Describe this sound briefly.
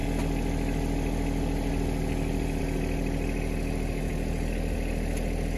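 Yanmar SA324 compact tractor's three-cylinder diesel engine running steadily.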